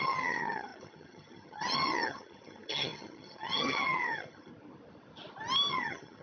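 Three-day-old Persian kittens mewing: four thin, high cries about two seconds apart, each sliding down in pitch.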